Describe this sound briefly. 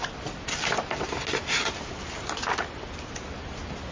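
Paper rustling and crinkling as a glossy sticker sheet is bent, handled and laid down on a planner page.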